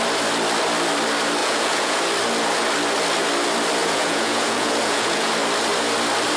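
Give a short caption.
MWfly aircraft engine running steadily on a test bench during its first run after assembly.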